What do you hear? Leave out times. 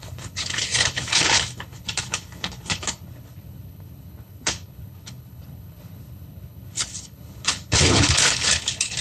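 Plastic courier mailer bag crinkling and rustling as it is handled and cut open with scissors.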